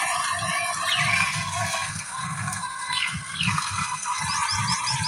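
Small birds chirping faintly: a few scattered short calls, then a quick run of about six high chirps near the end, over a low uneven rumble.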